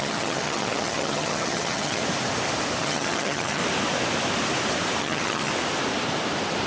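Muddy floodwater rushing and churning over a concrete dam crossing: a steady, loud, unbroken wash of water noise.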